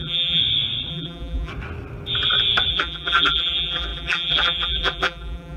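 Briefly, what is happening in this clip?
Wheelock AS fire alarm horns sounding the temporal-three evacuation code.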